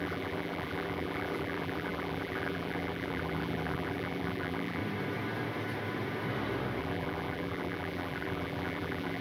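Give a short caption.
Rice seed sorting machine running: a steady mechanical drone with a constant hum of tones.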